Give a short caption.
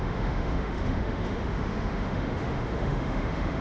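Loud, steady factory background noise: an even rush and rumble with no distinct machine rhythm, and a few faint light clicks.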